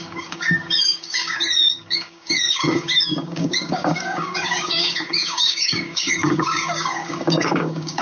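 Brussels sprouts being set down one by one on a wooden cutting board: faint light taps and rustling as they land and rub together, with a couple of louder knocks near the end.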